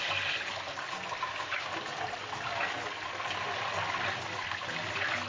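Tap water running into a metal strainer of aloe vera gel cubes in a sink, splashing as a hand stirs and rinses the cubes.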